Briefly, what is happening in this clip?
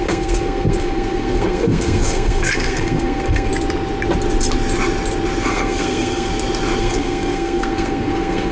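Scattered light clicks and metallic clinks from hand-handling of oysters, an oyster knife and metal pieces on a cloth-covered table, over a steady hum.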